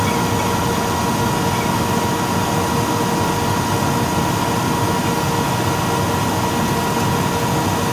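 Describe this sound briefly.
Biosafety cabinet blower running: a steady whir of moving air with a constant high hum.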